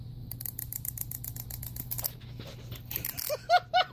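Clockwork key of a wind-up toy chick being wound: a quick, even run of ratchet clicks, about eight a second, for nearly two seconds. Then, near the end, a pet bird gives three short, loud calls, each arching in pitch.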